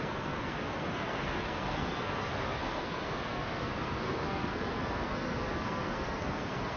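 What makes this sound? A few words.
surf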